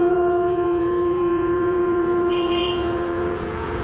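Bansuri (large bamboo transverse flute) holding one long, steady low note in raga Jaijaiwanti, fading away near the end.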